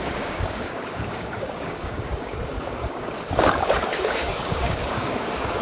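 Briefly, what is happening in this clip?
Sea waves washing in and out among rocks on a rocky shore.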